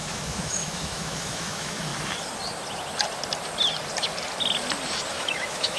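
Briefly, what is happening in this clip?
Small birds chirping and calling at intervals over a faint outdoor background hush.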